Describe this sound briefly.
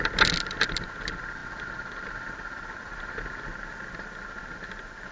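Yamaha 660 single-cylinder dual-sport motorcycle engine running steadily at low speed on a rough dirt track.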